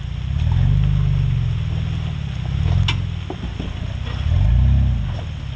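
A 4x4 SUV's engine revving up and down in several swells as it crawls over wet rocks, with a few sharp knocks.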